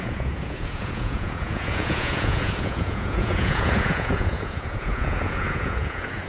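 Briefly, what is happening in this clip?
Small waves washing onto a sandy shore in repeated surges, with wind buffeting the microphone as a steady low rumble.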